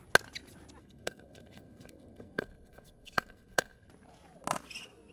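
Pickleball paddles striking a plastic ball in a doubles rally: a string of sharp pops roughly a second apart, with footsteps on the hard court between them.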